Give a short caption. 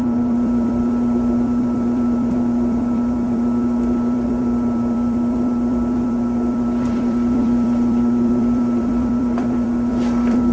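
Electric potter's wheel running with a steady, unchanging hum while it spins a clay pot.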